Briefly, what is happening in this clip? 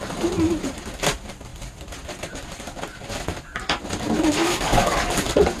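Scissors snipping through a plastic courier mailer.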